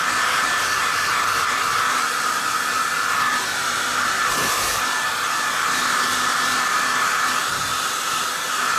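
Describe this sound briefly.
Hair dryer running steadily: a continuous rush of blown air with a faint steady whine riding on it.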